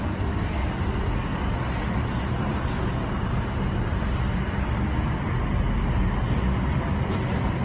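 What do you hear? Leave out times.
Vertical wind tunnel for indoor skydiving running: a steady rush of air and fan rumble with its weight at the low end and no break.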